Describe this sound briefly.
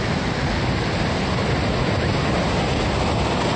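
Waterfall cascading steeply over rocks.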